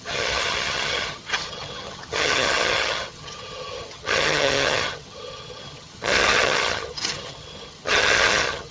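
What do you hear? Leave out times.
A man blowing hard into a bird's nest tinder bundle to coax a char cloth ember into flame: about eighteen forceful breathy blows, the first few long.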